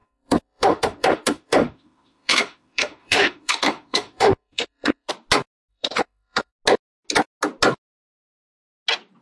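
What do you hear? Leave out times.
Small magnetic balls snapping together.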